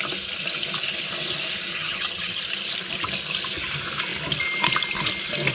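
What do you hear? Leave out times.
Kitchen tap running steadily into a stainless steel sink, the water splashing over a fish as it is rinsed and cleaned by hand. Small clicks and knocks of handling sound through it.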